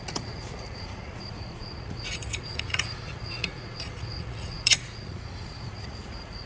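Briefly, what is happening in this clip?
Truck engine idling steadily.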